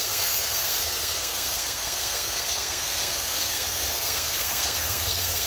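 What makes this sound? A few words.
stream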